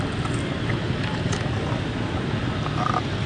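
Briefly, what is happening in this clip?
Steady low rumble of wind noise on the microphone.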